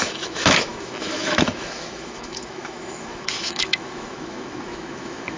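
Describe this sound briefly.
Handling noises on a Willcox & Gibbs hand-crank sewing machine.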